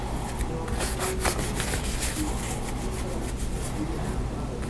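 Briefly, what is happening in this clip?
Tarot deck being shuffled hand to hand.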